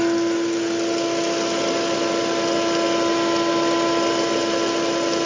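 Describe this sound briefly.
Shop machinery running steadily.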